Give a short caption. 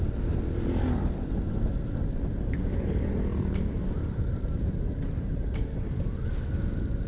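Motorcycle running steadily at cruising speed, with heavy wind rush over the handlebar-mounted microphone.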